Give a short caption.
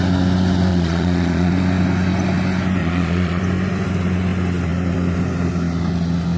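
Kubota DC-70G Plus combine harvester running steadily while it harvests rice: a low, even engine hum that fades gradually as the machine moves away.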